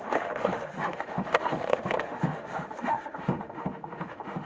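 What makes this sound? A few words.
camera handling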